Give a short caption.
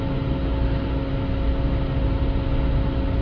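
Steady drone of a car ferry's engines and on-board machinery heard from aboard the ship.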